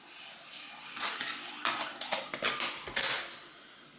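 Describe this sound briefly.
Plastic kit items handled on a wooden table: a plastic spoon, test tube and tub clicking and tapping, with short scraping, rustling bursts.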